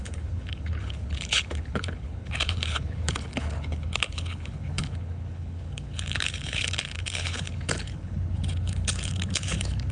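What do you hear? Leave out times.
Dry dead leaves being stripped and rubbed off succulent stems by hand: irregular crisp crackling and rustling with small snaps, over a steady low rumble.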